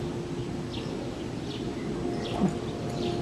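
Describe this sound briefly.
Cockapoo digging in soft garden soil with her front paws.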